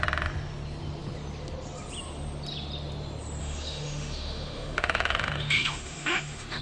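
Great spotted woodpecker drumming on a tree trunk: two rapid rolls about half a second long, one at the start and another about four and a half seconds in. Other birds chirp in between.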